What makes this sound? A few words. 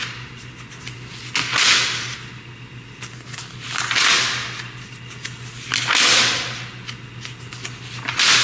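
page turning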